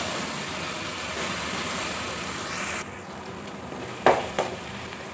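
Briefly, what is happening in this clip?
Onions, spring onions and curry leaves sizzling in hot oil in an aluminium kadai as they are stirred with a metal slotted spatula.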